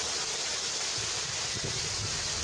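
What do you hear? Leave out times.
Steady hiss of a heavy wintry shower falling on the roof and garden.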